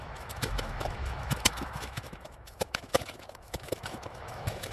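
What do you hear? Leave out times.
Long-handled shovel digging a hole in soil: irregular sharp crunches and scrapes as the blade is driven into the dirt and earth is thrown onto a pile.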